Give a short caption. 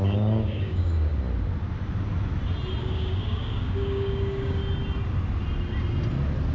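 Busy street traffic in the rain: three-wheeled auto-rickshaw and car engines running steadily, with short horn toots scattered throughout.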